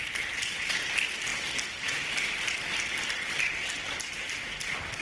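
Audience applauding, a dense, even clatter of many hands clapping at the end of a talk, easing off near the end.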